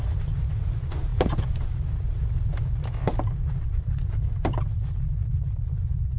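Slow footsteps, four about a second and a half apart, over a deep steady rumbling drone.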